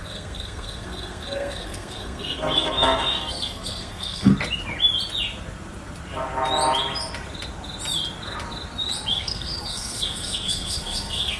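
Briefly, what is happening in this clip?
Birds chirping and calling: many short, high chirps over a steady, rapidly pulsing high trill.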